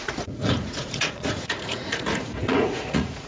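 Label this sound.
footsteps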